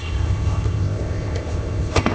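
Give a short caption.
Steady low rumble of street traffic.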